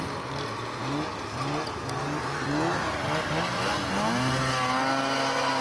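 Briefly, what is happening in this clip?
Snowmobile engine revving, its pitch climbing and dropping again and again.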